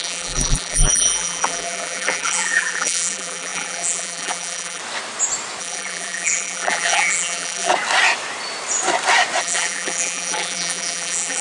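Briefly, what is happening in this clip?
Kitchen knife cutting through raw meat on a wooden cutting board: scattered short taps and scrapes as the blade meets the board.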